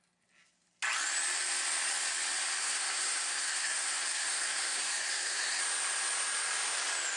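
Handheld electric power tool starting up suddenly, running on metal with a harsh noise and a steady high whine, then spinning down near the end as the trigger is let go.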